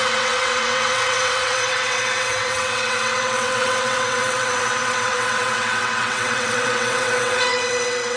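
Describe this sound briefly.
Compact trim router running at a steady high whine as it cuts a groove into a chest freezer's top trim.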